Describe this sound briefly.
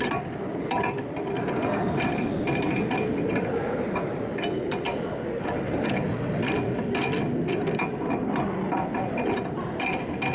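Four-jaw lathe chuck being tightened with a T-handle chuck key to clamp a workpiece.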